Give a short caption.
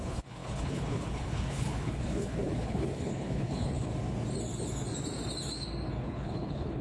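KRL commuter electric train running on steel rails.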